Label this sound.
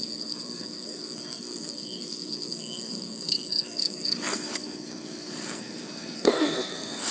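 insects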